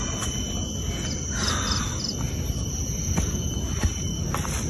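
Forest insects buzzing and chirping in a steady high-pitched drone, with a few faint footfalls and twig snaps on a dirt trail.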